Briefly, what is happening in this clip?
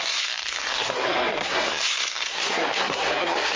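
Many fireworks and firecrackers going off at once: a continuous barrage of bangs and crackling with no pause.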